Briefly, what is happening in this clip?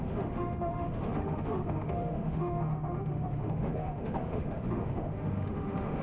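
Running noise inside a moving bus: a steady low engine hum with road noise.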